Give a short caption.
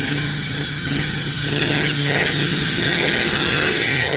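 Speedway bike's 500 cc single-cylinder engine running hard on a dirt track.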